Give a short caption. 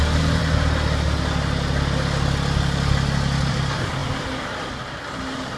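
Cummins diesel engine of a Terex TR35 rigid rock truck running while its tipped dump body is lowered.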